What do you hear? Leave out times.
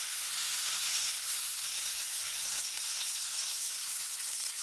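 A kitchen knife slicing raw pork belly on a wooden chopping board, with scattered sharp taps of the blade on the board over a low hum.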